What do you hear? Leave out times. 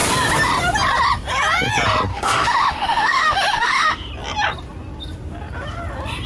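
Amazon parrots squawking and screeching.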